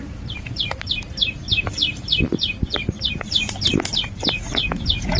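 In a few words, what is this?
bird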